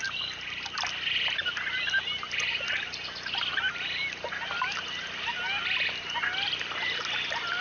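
Many small birds chirping and peeping: short calls and quick little trills, scattered through the whole stretch.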